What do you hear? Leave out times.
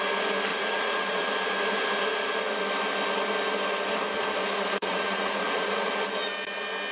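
Fume extractor blowing steadily.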